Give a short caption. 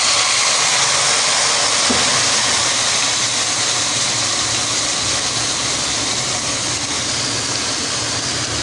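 Chopped tori (luffa gourd) hitting hot oil and browned onions in a steel pot.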